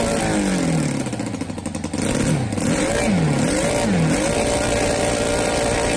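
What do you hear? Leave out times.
Saito FA-182T twin-cylinder four-stroke model engine, converted to spark ignition, driving an 18x6 propeller. It revs up from idle in a rising whine to full throttle and holds there steadily.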